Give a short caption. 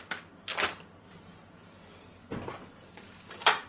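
Hands mixing seasoned raw pork pieces in a stainless steel tray, with scattered knocks and clinks of the meat and fingers against the metal.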